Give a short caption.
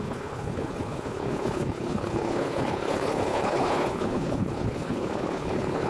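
Steady engine drone and road noise of a moving vehicle, heard from on board, with wind rushing over the microphone.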